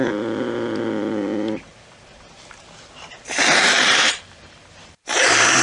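A cat's drawn-out, wavering yowl tails off about one and a half seconds in, followed by two sharp hisses, each under a second, that are louder than the yowl.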